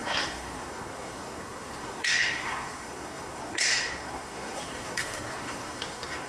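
Two sharp metallic clinks about a second and a half apart, each ringing briefly, with a few fainter ticks around them: metal tools or parts being knocked and set down during engine assembly.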